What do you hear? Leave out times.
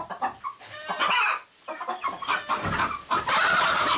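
A flock of young chickens clucking and calling almost without pause, many overlapping calls.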